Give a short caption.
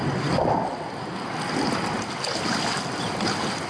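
Choppy bay water sloshing and splashing against a sit-on-top kayak's hull, with wind buffeting the microphone. A low hum comes and goes a few times.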